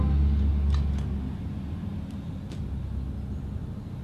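A low, steady rumble that fades away over the first second and a half, with a few faint light clicks and taps.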